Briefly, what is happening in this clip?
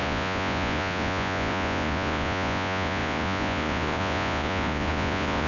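Ocean surf heard as a steady, even rushing wash, with no single wave crash standing out.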